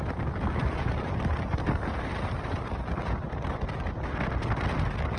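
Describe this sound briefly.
Steady rush of wind on the microphone and road noise from a moving vehicle travelling at speed, with no let-up.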